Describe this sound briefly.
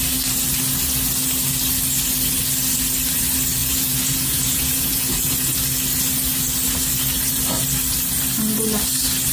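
Whole eggs frying in oil in a stainless steel pan, a steady sizzle throughout.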